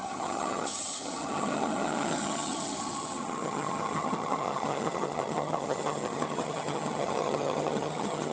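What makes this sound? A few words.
train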